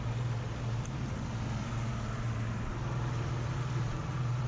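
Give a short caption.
150 hp outboard motor running steadily with the boat under way at trolling speed, a constant low drone, with the wake water rushing and churning behind the transom.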